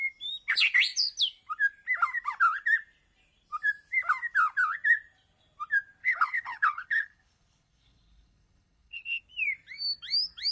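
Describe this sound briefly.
White-rumped shama (murai batu) singing.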